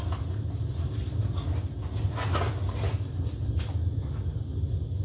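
Steady low background hum with a few faint clicks or knocks, about two and a half and four seconds in.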